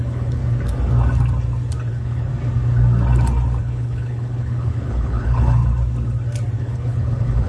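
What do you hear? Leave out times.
Consul top-load washing machine filling: water running into the drum, with a steady low hum underneath.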